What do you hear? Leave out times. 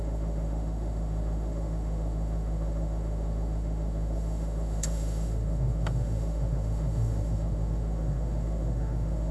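2008 LMM Duramax 6.6 L V8 turbo-diesel cold-started at 8 degrees, heard from inside the cab.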